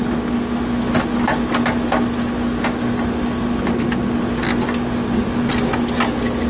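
Screwdriver working the metal terminal screws of an Intermatic time clock, a scattering of sharp clicks and ticks over a steady low hum.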